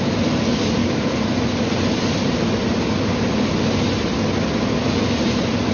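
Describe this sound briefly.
Vacuum cleaner motor running with a steady hum as its nozzle is worked over a foam mattress.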